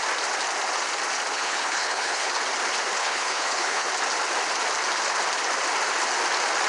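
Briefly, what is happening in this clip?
Heavy rain pouring steadily onto evergreen trees, a dense even wash of falling rain with no let-up.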